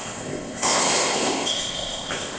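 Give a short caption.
Badminton rally.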